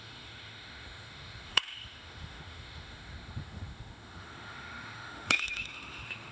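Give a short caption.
Baseball bat hitting pitched balls in batting practice.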